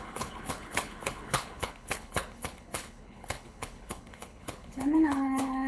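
A deck of tarot cards shuffled by hand, crisp card snaps about three a second. Near the end a voice hums one long held note.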